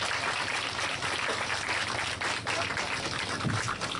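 Audience applauding: many hands clapping at once in a steady round.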